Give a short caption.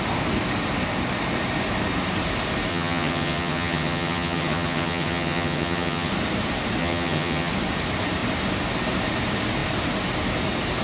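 Tammermatic T700 Lux touchless car wash gantry working over a car: a steady, loud rushing hiss from its jets.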